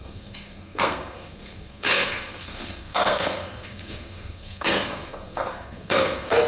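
A table tennis paddle and small plastic ball knocking on a tiled floor: about seven sharp knocks, irregularly spaced, the loudest about two seconds in and three in quick succession near the end.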